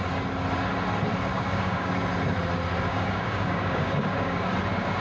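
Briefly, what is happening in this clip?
Caterpillar 375 LME excavator's diesel engine and hydraulics working under load as it swings, dumps and digs, with a steady heavy engine note and a whine that rises and falls.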